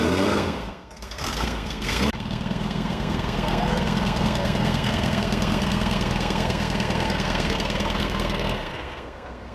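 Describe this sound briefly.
Off-road race car engines idling.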